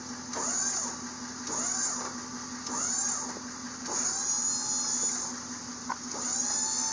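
Electric-hydraulic pump of a pickup's dump-bed insert running as the loaded bed tilts up: a steady motor hum with a hiss and a rising-and-falling squeal that pulse about once a second.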